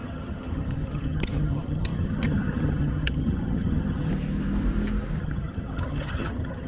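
City street ambience with car traffic running, and two sharp clicks, one about one and a half seconds in and one near the end.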